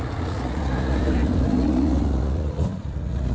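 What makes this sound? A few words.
truck engine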